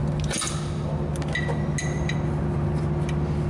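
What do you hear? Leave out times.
Irregular metallic clicks and clinks of a wrench on the rear brake caliper bolts, a few of them ringing briefly, over a steady low hum.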